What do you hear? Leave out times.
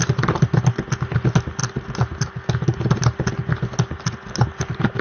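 Computer keyboard typing: a quick run of key clicks.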